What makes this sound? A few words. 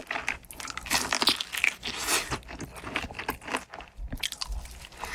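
chewing food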